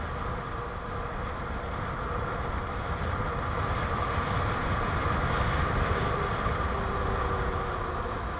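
Bicycle brakes squealing under hard braking on a steep descent, a steady two-note squeal that sags a little in pitch near the end, over wind rushing on the microphone. The brakes are barely holding the bike back.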